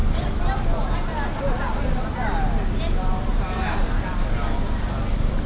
In the square of the temple, Market, traffic sound
12 August, 16:47